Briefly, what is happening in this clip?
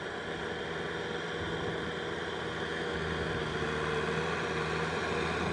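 Farm tractor's diesel engine running steadily under load as it drags a leveling board through flooded paddy mud. It grows louder as the tractor comes closer.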